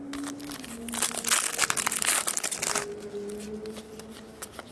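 Foil trading-card pack wrapper crinkling loudly for about two seconds as it is torn open. Small clicks of card and wrapper handling come before and after it.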